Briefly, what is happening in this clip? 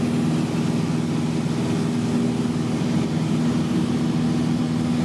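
Light aircraft's engine running steadily in cruise flight, heard from inside the cabin as a constant drone with a steady low hum over rushing air noise.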